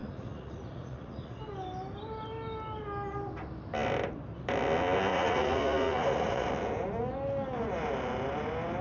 Plänterwald, Berlin, Spree - squeeking landing stage
a little landing stage made a nice squeeking sound
(tech note: SD702, AudioTechnica BP4025)
Berlin, Germany, 22 April